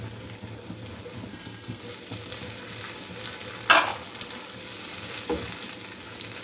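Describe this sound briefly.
Onions and tomato puree sizzling in hot oil in a karahi while being stirred with a silicone spatula.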